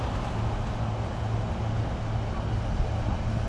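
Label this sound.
car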